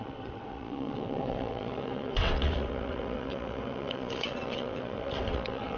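A single heavy knock about two and a half seconds in, then a few light clicks and taps, over a steady low hum.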